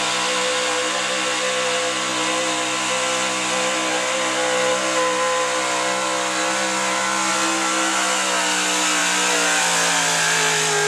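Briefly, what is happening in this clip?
Gasoline engine of an altered-stock 4x4 pickup held at high revs under full load while pulling a weight sled.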